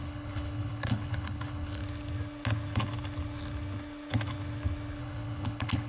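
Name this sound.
torque wrench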